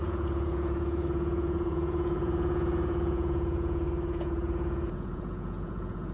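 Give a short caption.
Small sailing yacht's auxiliary engine running steadily under way, a droning hum that changes character abruptly a few times at edits.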